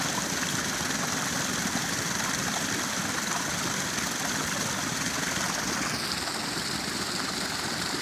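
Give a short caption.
Water rushing down a wooden flume and pouring onto a small overshot waterwheel, the diverted high flow flushing leaves out of the flume.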